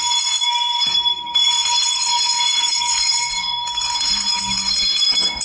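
Small brass schoolmarm-style handbell shaken rapidly and continuously, its clapper striking many times a second so the ringing tones run together; the ringing dies away near the end.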